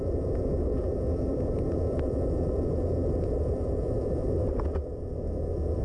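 Steady low rumble of wind buffeting the camera and bicycle tyres rolling on a wet road while riding, with a few faint ticks; the noise briefly drops about five seconds in.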